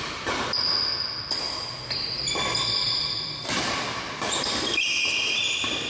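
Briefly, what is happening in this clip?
Badminton rally.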